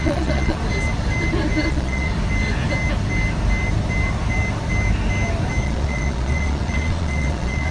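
Warning beeper on airport ramp equipment, a single high tone pulsing evenly on and off, over a low steady rumble, heard muffled through terminal window glass.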